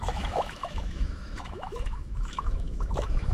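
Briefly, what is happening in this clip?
Wind rumbling on the microphone, with faint trickling and gurgling water and small irregular sounds from the water's edge.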